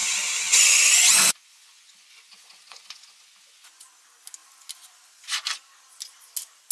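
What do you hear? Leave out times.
Hand work on metal machine parts: scattered clicks and taps.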